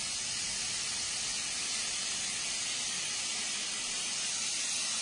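Loud steady hiss of a train's emergency air brake venting during an emergency stop, over the low rumble of the moving train.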